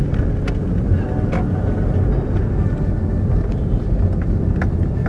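Steady low road and engine rumble of a moving car heard from inside the car, with a few faint clicks.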